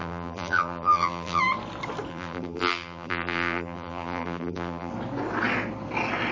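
English bulldog puppies at play: two short high whimpering cries a little apart about half a second in, each dropping in pitch, followed by noisier scuffling sounds from the puppies.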